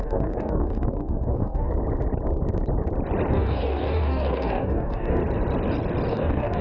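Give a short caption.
Racing kart engine running on track, heard onboard: a loud, continuous drone over a heavy rumble.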